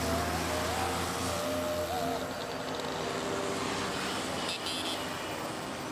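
Road traffic passing on a city street: vehicle engines running with tyre and road noise. A low engine drone is strongest for the first two seconds or so, then fades.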